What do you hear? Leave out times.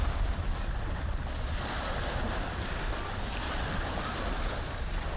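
Steady rushing noise that swells and eases, the sound of cross-stitch fabric being handled and rubbing close to the microphone while stitching.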